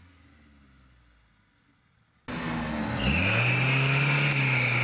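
Suzuki Samurai off-roader's engine, faint and fading at first; then, loud after a sudden jump about halfway in, it revs up and is held at high revs under load in mud, with a steady high-pitched whine on top.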